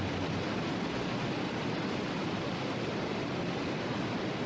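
A waterfall rushing steadily, a continuous even wash of water noise.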